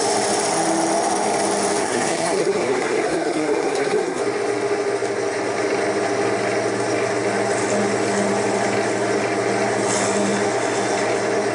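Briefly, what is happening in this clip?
Wood lathe running with a steady motor hum while a hand-held turning tool cuts the tip of a small wooden spinning top.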